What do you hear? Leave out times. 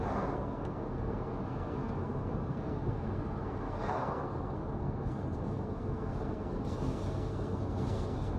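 Steady car road and engine noise heard from inside the cabin while driving, with a steady low hum.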